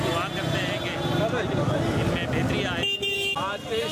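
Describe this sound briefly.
A man speaking to the camera over the murmur of a street crowd and traffic.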